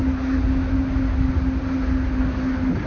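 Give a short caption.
Speedboat engine running at a steady speed while towing, a constant drone that dips briefly a few times, over the rush of wind on the microphone and churning wake water.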